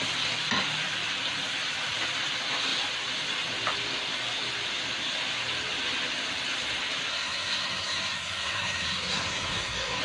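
Chicken adobo simmering in vinegar sauce in a metal wok, a steady hiss. A metal spatula strikes the wok once sharply about half a second in, and lightly again about three and a half seconds in.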